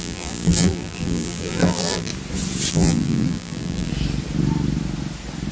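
Long-haired black cat purring steadily and softly. A few sharp clicks cut in about one, two and three seconds in.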